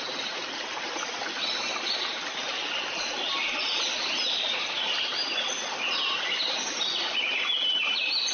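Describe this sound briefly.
Birds chirping and twittering in many quick, short, high notes, over a steady soft hiss.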